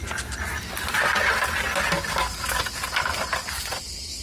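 Footsteps crunching and snapping on dry leaf litter and twigs: irregular crackles and clicks, busiest in the middle. A steady high hum of insects runs underneath.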